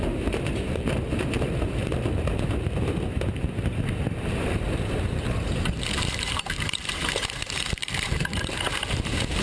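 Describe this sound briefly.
Explosives implosion of a 17-story structural-steel building.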